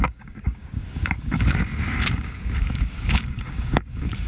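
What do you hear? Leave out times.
Turbulent river whitewater churning and splashing right around an action camera's microphone, with water and wind buffeting the mic in constant crackles.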